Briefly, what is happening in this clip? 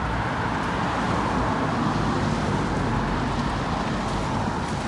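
Traffic on a wet road.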